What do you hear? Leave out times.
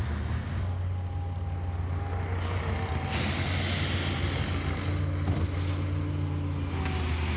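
Heavy diesel engine idling steadily, an even low drone with no change in speed.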